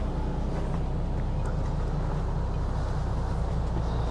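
Sunseeker 76 motor yacht's twin diesel engines idling, a steady low hum with no change in speed.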